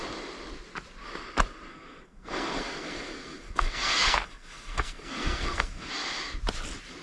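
A hiker's heavy breathing close to the microphone, in repeated hissing breaths about a second apart. Sharp clicks of steps on rock fall in between.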